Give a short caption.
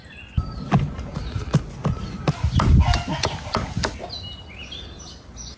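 A quick run of short knocks and taps as hands press and pat dough on a floured wooden board, with birds chirping between them.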